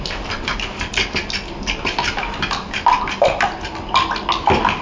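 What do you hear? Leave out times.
Metal fork beating eggs in a ceramic bowl, clinking rapidly and steadily against the bowl's sides.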